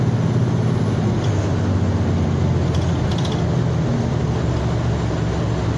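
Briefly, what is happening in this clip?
Cabin ride noise of a 2020 Gillig BRT hybrid-electric transit bus under way: a steady rush of running noise with a low drivetrain hum.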